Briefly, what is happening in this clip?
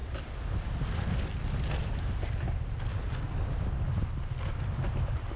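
Strong wind buffeting the camera microphone, a steady low rumble throughout, with choppy wind-driven waves slapping around the kayak.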